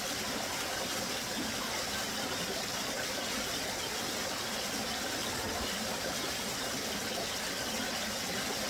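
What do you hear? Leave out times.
Small mountain stream running steadily over rocks, a continuous rushing of water.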